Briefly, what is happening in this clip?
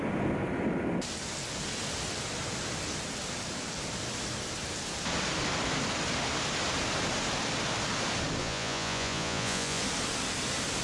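Hurricane wind and heavy driving rain: a loud, continuous rush of noise. Its character changes abruptly several times where the footage cuts from one clip to the next.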